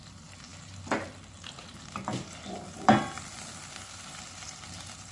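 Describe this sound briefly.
Butter melting and starting to sizzle in a stainless steel frying pan, the sizzle growing steadily louder. A few knocks cut in.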